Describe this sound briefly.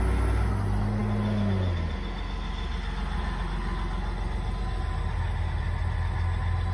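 Cat D8 bulldozer's diesel engine running, heard from inside the cab as a loud steady low drone.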